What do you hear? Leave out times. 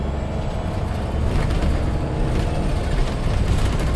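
Interior of a MAN Lion's City G articulated city bus on the move, its diesel engine running at a low, steady hum.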